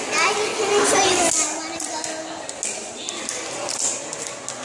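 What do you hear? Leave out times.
Background chatter of museum visitors, children's voices among them, with a few small clicks and knocks.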